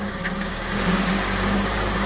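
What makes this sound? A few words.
jeep engine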